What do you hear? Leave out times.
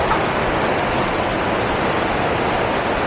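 Steady rushing of a rocky mountain river, an even wash of water noise.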